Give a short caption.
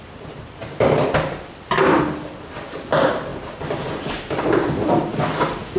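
Scissors cutting through the taped seam of a cardboard parcel: a string of irregular scraping, snipping and rustling strokes.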